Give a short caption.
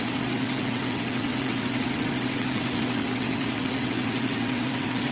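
Steady low electrical hum with an even hiss underneath, from the reef aquarium's running pumps and equipment.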